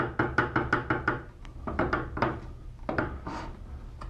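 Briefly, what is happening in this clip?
Allen key turning the adjustment screws in the Incra Miter Express sled's miter bar, to take the slop out of its fit in the table saw's miter slot. Spells of rapid small clicks and scraping, with quiet pauses between as the key moves from screw to screw.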